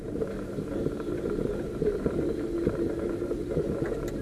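A 4x4's engine running steadily at low speed as it drives along a rough, wet unsurfaced track, with frequent knocks and rattles over the bumps.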